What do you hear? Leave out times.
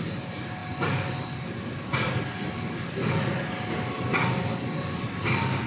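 Twisted dog-chew production line machinery running.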